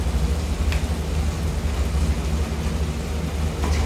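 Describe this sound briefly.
Prawns frying in oil in a nonstick kadai over a gas burner: a steady, even sizzle with a few faint ticks.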